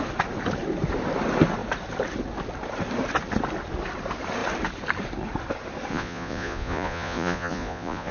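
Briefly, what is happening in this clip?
Asian elephant wading through shallow water, its feet splashing and sloshing in slow swells with many small splashes, with some wind on the microphone.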